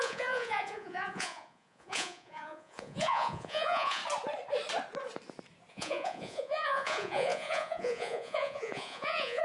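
Children's voices calling out and exclaiming during a knee hockey game, broken by several sharp knocks of mini plastic hockey sticks striking the ball and each other.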